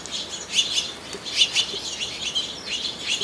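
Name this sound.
finch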